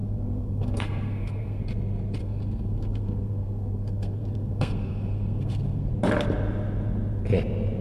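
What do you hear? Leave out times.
Small clicks and taps from a screwdriver and stiff electrical wire being handled while a wire is fastened into a float switch's screw terminal.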